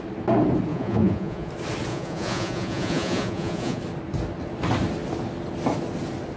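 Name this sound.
embroidery machine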